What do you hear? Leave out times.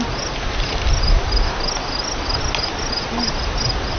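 Outdoor ambience.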